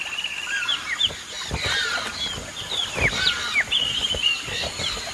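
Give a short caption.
A chorus of wild birds calling: many short, rising and falling chirps and a few quick trills, overlapping throughout, with scattered low thumps of large wings flapping.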